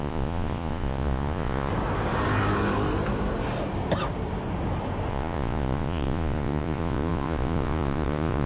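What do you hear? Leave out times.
Road traffic: motor vehicle engines running and passing close by over a steady rush of road noise.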